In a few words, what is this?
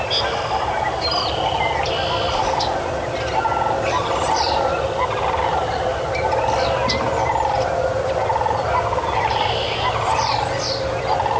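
waterfowl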